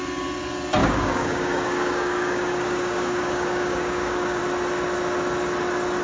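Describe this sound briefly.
Balemaster 4230G-8 auto-tie baler running, its hydraulic power unit humming steadily.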